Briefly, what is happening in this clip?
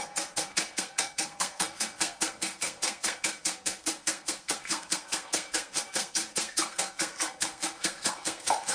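Wire whisk beating eggs and milk in a glass bowl.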